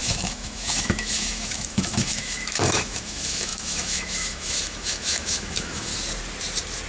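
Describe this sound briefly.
Rusty metal burner parts of a kerosene lamp being handled and pulled apart by hand: scattered clinks, taps and scrapes of metal on metal, with a few sharper knocks.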